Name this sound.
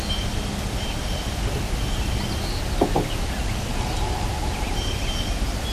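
birds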